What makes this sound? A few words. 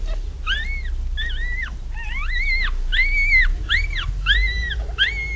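puppy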